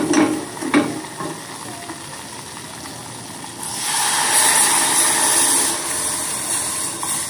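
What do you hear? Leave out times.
Wooden spatula stirring and scraping a sizzling butter-and-flour roux around a stainless steel saucepan, in many quick strokes.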